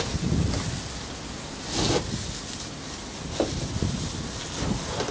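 Spatula scraping fairing compound over a fiberglass honeycomb panel, in a few separate strokes about two seconds apart, over a low rumble of wind on the microphone. A sharp tick comes about three and a half seconds in.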